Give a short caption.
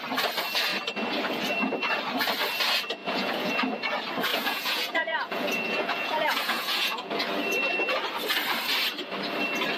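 Rotary premade-pouch packing machine running: a dense mechanical clatter broken by frequent sharp hisses and clicks.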